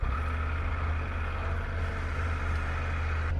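Adventure motorcycle engine running at a steady low drone, heard with wind rush on the rider's handlebar or helmet camera microphone. It cuts in suddenly, and the wind hiss thins about three and a half seconds in.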